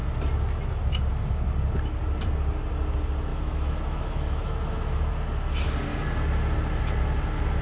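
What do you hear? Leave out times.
Heavy diesel truck engine idling with a steady low rumble, with a few light clicks scattered over it.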